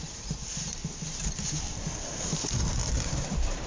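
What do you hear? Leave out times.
Handling noise from a moving handheld camera.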